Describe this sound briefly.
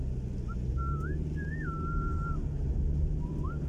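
A person whistling a tune, one clear pitch sliding between notes in short phrases, inside a moving car.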